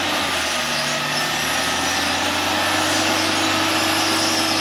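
Lada Niva's engine running with its winch under load as the cable drags the car forward through deep mud and water: a steady low mechanical hum that rises slightly in pitch near the end.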